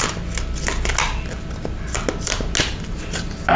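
A deck of tarot cards being shuffled by hand: an irregular run of soft card clicks and flicks.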